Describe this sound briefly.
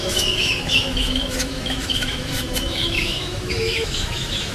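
Birds chirping and calling.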